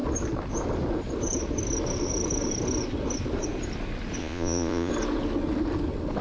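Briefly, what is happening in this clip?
Wind buffeting the microphone of a camera mounted on a moving mountain bike, mixed with its knobbly tyres rolling over a gravel trail: a steady, loud rush.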